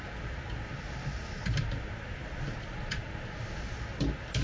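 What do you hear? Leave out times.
Handling noise from a chipboard drawer pedestal being assembled: scattered knocks, clicks and scrapes of particleboard panels and metal drawer runners as a drawer is fitted into the cabinet.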